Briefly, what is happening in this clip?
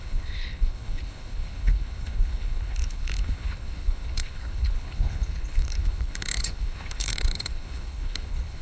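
Fishing reel working a hooked fish: mechanical ratcheting of the reel.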